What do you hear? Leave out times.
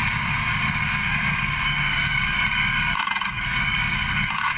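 Motorcycle riding along at road speed, heard from a camera mounted on the bike: a steady engine rumble mixed with rushing wind noise, with a few brief dips in the rumble.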